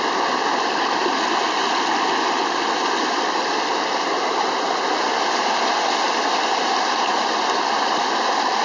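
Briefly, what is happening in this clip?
Muddy floodwater rushing down a small forest stream swollen by a downpour, a steady rushing and churning of white water.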